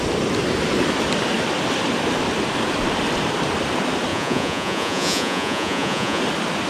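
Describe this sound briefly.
Swollen, fast river current rushing steadily past the bank, with some wind rumbling on the microphone.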